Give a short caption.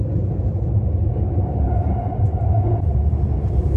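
Subway train running, heard from inside the car: a steady low rumble.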